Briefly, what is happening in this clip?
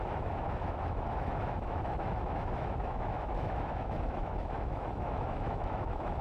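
Steady, loud wind rush buffeting the microphone of a Honda CBF600 motorcycle on the move, drowning out most other sound.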